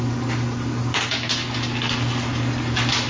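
Ice cubes clicking and clattering in a few quick bursts, over a steady low hum.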